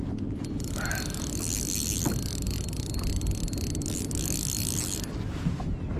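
Spinning fishing reel being cranked steadily while playing a hooked fish, a continuous mechanical winding noise.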